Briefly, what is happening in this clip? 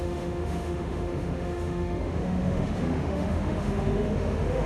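Inside a city bus: the engine hums steadily with a low rumble.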